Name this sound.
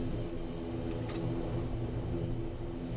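turboprop engine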